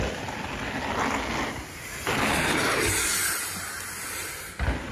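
Rushing wind on the microphone and rolling mountain-bike noise as the rider takes a jump; the rush swells about halfway through, then eases, with a short knock near the end.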